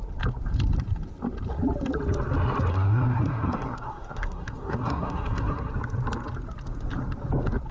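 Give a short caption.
Muffled underwater water noise picked up by a camera in its housing: irregular low rumbling and gurgling with scattered small clicks.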